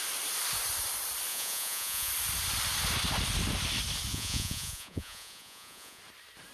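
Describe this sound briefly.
A person's vocal imitation of a moving steam train: hissing steam sounds in bursts of varying length.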